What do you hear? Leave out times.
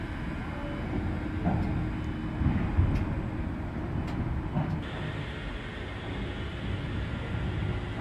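Rhaetian Railway Ge 6/6 II electric locomotive moving slowly: a steady low rumble and hum.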